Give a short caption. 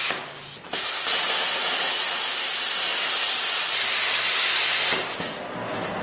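Oxy-fuel cutting torch hissing steadily as it cuts through rusty steel.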